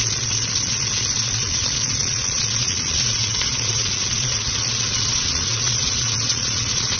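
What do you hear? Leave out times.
Butter and chicken sandwiches sizzling steadily in a frying pan while a spatula presses them down, with a few faint taps in the latter half.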